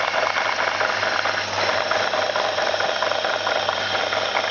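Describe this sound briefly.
Vertical bandsaw cutting out a metal bracket plate, the blade running steadily through the metal.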